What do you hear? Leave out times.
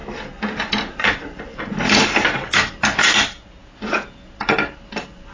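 Hard 3D-printed plastic parts being handled and set down on a wooden workbench.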